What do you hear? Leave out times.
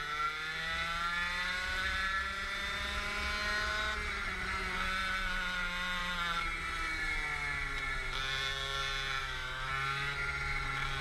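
Go-kart engine heard from the driver's seat, its pitch climbing as the kart accelerates along the straights and dropping back as it slows for the corners, rising and falling repeatedly.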